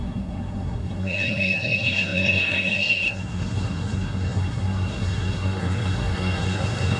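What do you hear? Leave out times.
JNR DE10 diesel-hydraulic locomotive hauling passenger coaches.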